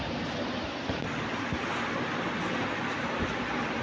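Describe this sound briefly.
Steady background room noise, an even hiss.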